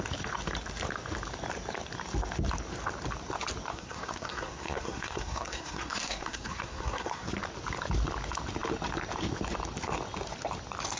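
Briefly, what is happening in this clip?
Two dogs eating together from one wooden bowl, lapping pet milk and crunching cereal rings, heard as a continuous run of irregular wet laps, crunches and clicks.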